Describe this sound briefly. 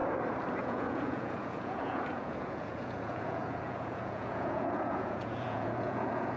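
Diesel engines of the crab boat Fierce Allegiance running with a low, steady hum, mixed with people talking nearby.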